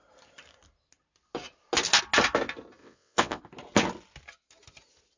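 Metal parts and tools knocking and clattering on a tabletop, in two loud clusters of quick knocks about one and a half and three and a half seconds in.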